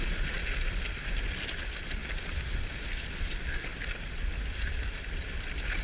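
Dog sled running over snow: a steady hiss of the runners on the snow over a low rumble.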